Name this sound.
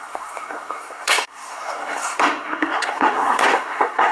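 desk handling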